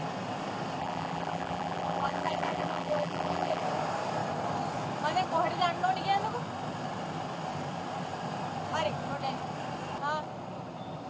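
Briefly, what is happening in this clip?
Auto-rickshaw engine running steadily, with intermittent talking over it.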